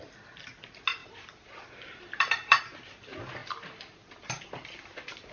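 Metal forks clinking against a glass serving bowl of noodles: scattered light clinks with short ringing, a quick cluster of them about halfway through being the loudest.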